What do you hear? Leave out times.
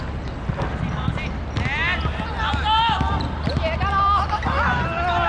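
Footballers shouting and calling to one another across the pitch, with scattered thuds of the ball being kicked on artificial turf.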